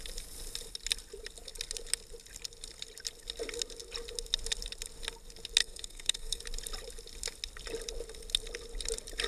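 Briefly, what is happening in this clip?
Underwater sound picked up through an action camera's waterproof housing: muffled water noise with frequent sharp clicks and crackles and a faint steady hum.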